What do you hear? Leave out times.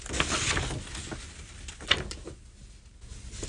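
A sheet of paper being picked up and handled, rustling on and off.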